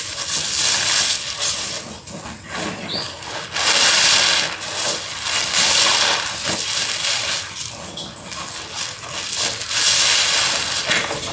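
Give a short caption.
Soap-soaked sponges squeezed and kneaded by hand in thick suds: wet squelching with the crackle and fizz of foam, in irregular squeezes.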